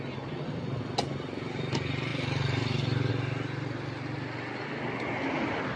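A motor vehicle's engine passing close by, its low hum swelling to a peak about three seconds in and fading away, with a few sharp clicks of plastic containers being handled.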